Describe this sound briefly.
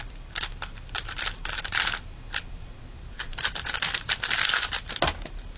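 3x3 speedcube being turned very fast by hand in timed solves: rapid runs of plastic clicks and clacks from the layer turns.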